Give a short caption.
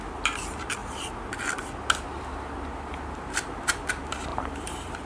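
A spoon scraping and clicking against the inside of a plastic yogurt cup as yogurt is scooped out: a series of short, irregular scrapes and clicks.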